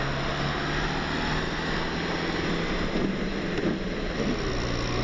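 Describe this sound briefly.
Kubota M6040SU tractor's diesel engine running steadily under way, its engine note shifting up and down a few times.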